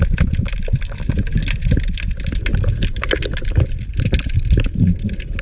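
Underwater sound heard through a submerged camera: a low, muffled rumble of water movement as a spearfisher moves and handles a speared sea bream on the shaft, with many scattered sharp clicks and crackles throughout.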